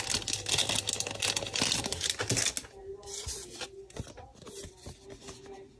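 Thin plastic packaging crinkling and tearing as a pack of trading-card sleeves is opened and a card is slipped into a sleeve. The crackling is dense for about three seconds, then thins to scattered faint crinkles.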